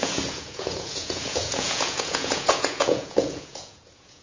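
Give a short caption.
Yorkshire terrier puppy play-biting and scuffling with a hand: irregular rustling and scratchy clicks.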